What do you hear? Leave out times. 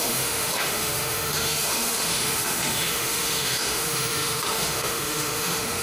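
Chicken and spice masala frying and sizzling in a stainless-steel kadai while a steel spatula stirs it, knocking and scraping against the pan a few times. A steady hum runs underneath.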